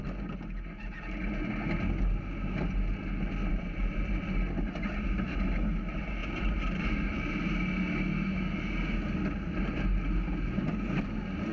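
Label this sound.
dune buggy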